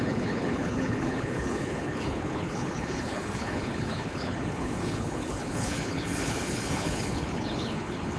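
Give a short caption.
NJ Transit single-level passenger coaches rolling past along the platform: a steady rumble of steel wheels on the rails with clickety-clack over the joints.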